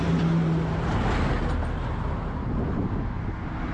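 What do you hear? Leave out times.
Road traffic on a highway: vehicle engines and tyre noise passing by.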